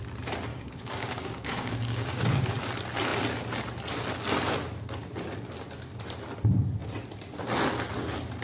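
Plastic courier mailer and the wrapping inside it rustling and crinkling as they are pulled open by hand, with a few sharp knocks, the loudest about six and a half seconds in.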